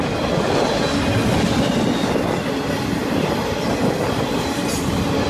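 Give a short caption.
Intermodal freight cars rolling past close by: a steady rumble and clatter of steel wheels on the rails, with a faint steady whine of wheels over it.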